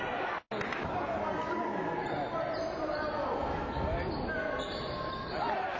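Basketball game sound in a gym: a ball bouncing on the court amid voices of players and crowd, echoing in the hall. The sound drops out for an instant just under a second in.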